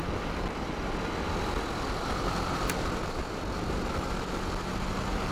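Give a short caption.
TVS Apache RR310 motorcycle's single-cylinder engine running at a steady cruise under heavy wind rush.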